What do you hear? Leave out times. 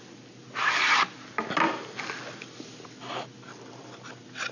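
Hands handling a cardboard coin presentation box.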